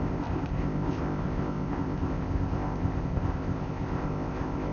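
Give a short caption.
A car's engine and tyre noise heard from inside the cabin while driving: a steady low drone.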